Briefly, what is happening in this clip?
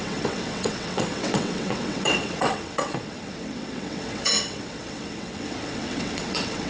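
A metal fork clinking and scraping against a glass mixing bowl while mashing potato and egg.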